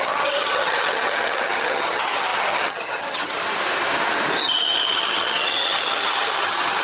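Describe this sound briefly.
Badminton rally: several sharp racket hits on the shuttlecock and short, high squeaks of court shoes on the wooden floor, over a steady hiss of the large hall.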